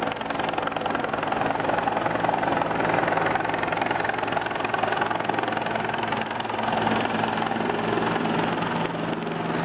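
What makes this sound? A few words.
helicopter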